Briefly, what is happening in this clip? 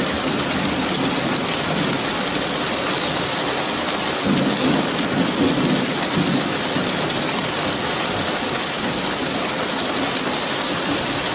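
Steady rain with rolls of thunder.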